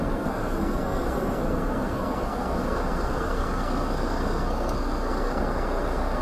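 Steady rush of street traffic and wind noise, heard from a bicycle moving along a city bike lane beside buses and cars.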